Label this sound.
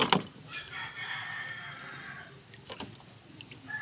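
fishing net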